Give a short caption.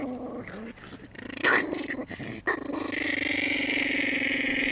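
Miniature pinscher growling in long, steady growls.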